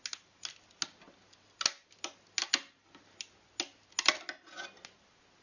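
Metal scraper working a freshly printed PLA part loose from the 3D printer's build plate: a faint series of irregular clicks and taps.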